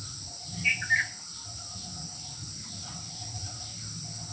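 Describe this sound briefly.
Birds calling.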